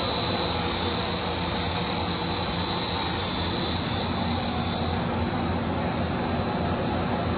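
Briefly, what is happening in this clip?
Pet food extruder production line running.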